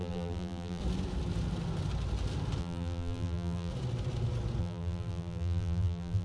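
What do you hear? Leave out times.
Renault Mégane's engine heard from inside the cabin while lapping a wet track.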